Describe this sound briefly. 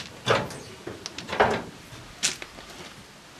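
Irregular knocks and clunks of a car seat being shifted about on a Land Rover's metal seat box.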